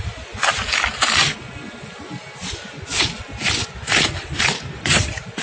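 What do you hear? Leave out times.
A hand scraping and scooping loose, damp soil.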